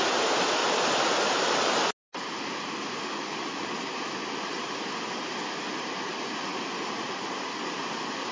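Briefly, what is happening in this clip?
Stream in spate after heavy rain, its fast, churning muddy current rushing steadily.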